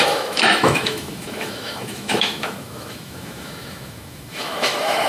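Metal knocks and clinks from tools working in an engine bay: two clanks about half a second in and a sharp click about two and a half seconds in, then a scraping rustle in the last second and a half.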